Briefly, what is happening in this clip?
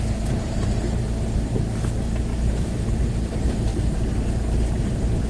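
Land Rover Freelander's engine running steadily at low speed, heard from inside the cab as it crawls over a rocky off-road track, with a few short knocks along the way.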